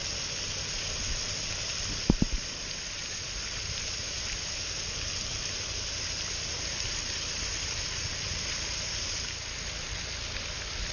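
Pond aerator fountain spraying, its water falling back onto the pond surface in a steady rushing hiss. A short knock cuts through it about two seconds in.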